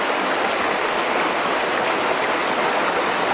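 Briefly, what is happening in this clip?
River water rushing steadily, an even, unbroken hiss of flowing water.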